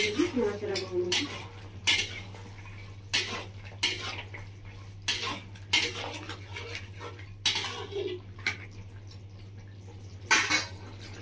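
Metal spatula scraping and clanking against the sides of a metal kadai as a vegetable curry is stirred: about ten irregular strokes, the loudest near the end.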